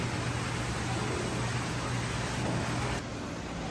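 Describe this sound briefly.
Water circulating and aerating in a live-fish tank: a steady rushing hiss over a low hum.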